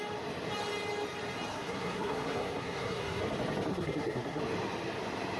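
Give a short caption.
An Indian Railways express train passing at full speed.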